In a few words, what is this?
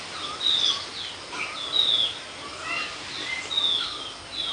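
bird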